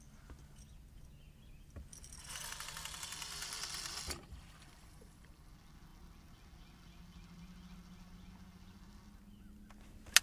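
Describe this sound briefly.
Fishing rod and reel being handled.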